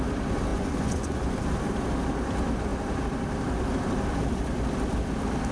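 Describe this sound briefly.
Opel Blazer's cabin at highway speed, around 100 km/h: steady engine, tyre and wind noise with a constant low hum running underneath.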